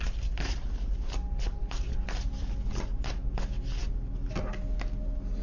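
A tarot deck being shuffled by hand: a quick, irregular patter of card clicks and snaps.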